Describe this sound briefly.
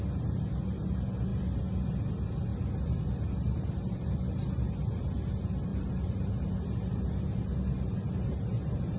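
Steady jet engine and cabin noise heard inside an airliner taxiing, with a constant low hum.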